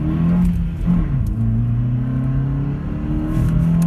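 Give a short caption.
A Peugeot 307's 1.6-litre 16-valve naturally aspirated petrol engine under full-throttle acceleration, heard from inside the cabin.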